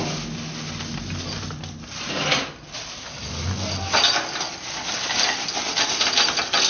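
Loose small metal engine hardware (washers, nuts and spark plugs) clinking and rattling as a hand rummages through it. The clinks come thickest in the second half.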